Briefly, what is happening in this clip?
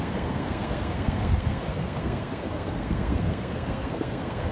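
Whitewater of a fast mountain river rushing steadily over rocks.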